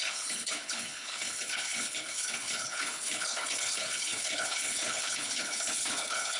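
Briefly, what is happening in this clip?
Metal wire whisk stirring continuously through a thin liquid custard base in a stainless steel saucepan, a rapid scratching and swishing of wires against the pan.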